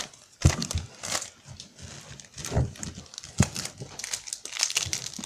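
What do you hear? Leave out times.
Foil Yu-Gi-Oh booster pack wrappers crinkling and crackling as they are handled, with a wrapper being torn open.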